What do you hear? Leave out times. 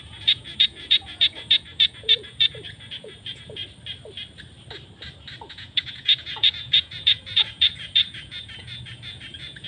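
A chorus of frogs calling from wet fields: a constant train of rapid, high clicking pulses.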